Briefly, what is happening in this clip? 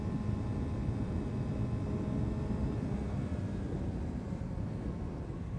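2000 Honda CBR929RR Fireblade's inline-four engine through an Erion Racing full exhaust, pulling up from low revs and accelerating through the gears.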